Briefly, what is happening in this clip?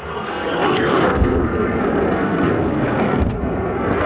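Rocket fire overhead: a couple of sharp booms.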